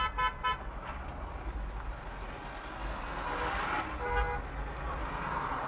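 Car horn honking in four quick short toots, then a second, shorter horn blast about four seconds later, over the noise of slow, congested traffic.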